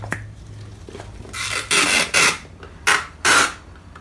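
Clear adhesive tape being pulled off the roll in several short, loud rips, starting about one and a half seconds in.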